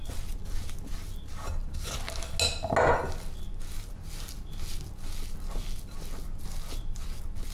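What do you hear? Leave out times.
A utensil stirring stiff, dry peanut butter dough in a glass mixing bowl, with irregular knocks and clinks against the glass.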